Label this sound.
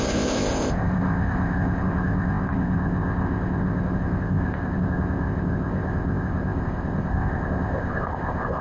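surf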